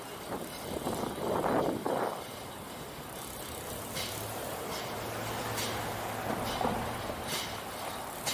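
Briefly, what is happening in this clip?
City street traffic heard from a moving bicycle. Vehicles pass close by in several loud surges between lower stretches of steady road noise.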